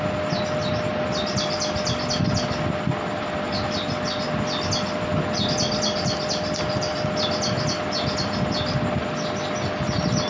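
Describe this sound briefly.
A small bird chirping in short bursts of quick, high chirps, repeated on and off, over a steady hum. A few soft knocks from hands and marker on the paper and carpet come now and then.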